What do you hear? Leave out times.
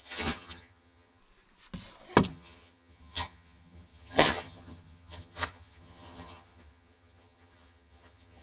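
Water pouring steadily from a hose onto beef tripe in a stainless steel colander while hands rub and rinse it.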